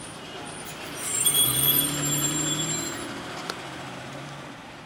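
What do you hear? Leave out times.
A motor vehicle passes on the street.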